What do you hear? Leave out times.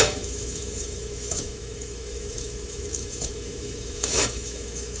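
Metal springform pan base being handled on a plate.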